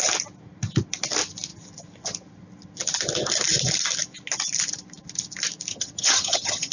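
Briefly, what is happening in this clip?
Foil trading-card pack wrappers crinkling and tearing as packs are ripped open and the cards handled by gloved hands. The sound comes in bursts of crisp rustling with short pauses between them.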